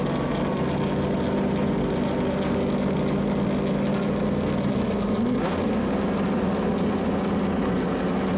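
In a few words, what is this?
race car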